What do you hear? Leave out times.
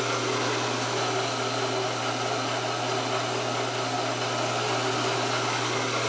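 Belt-driven CNC mill spindle and motor running at one fixed speed, nominally 2500 RPM, with a steady hum and whine.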